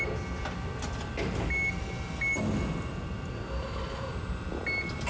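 Amada FBD-5020 hydraulic CNC press brake running with a steady low hum, several short high beeps, a few clicks, and one loud clunk about two and a half seconds in.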